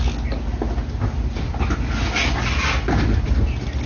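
Irregular ratcheting mechanical clicks from work on the bicycle, with two louder knocks a little past the middle.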